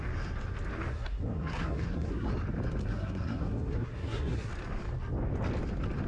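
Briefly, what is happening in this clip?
Wind buffeting the microphone over a steady low rumble of tyres on a rough dirt trail, with frequent knocks and rattles from a Commencal Meta SX Power e-mountain bike being ridden fast.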